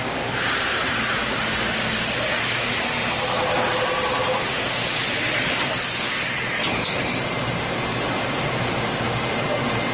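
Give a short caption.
Doosan Puma MX-1600ST multitasking CNC lathe running, a steady hiss and whir as its swivelling milling head repositions.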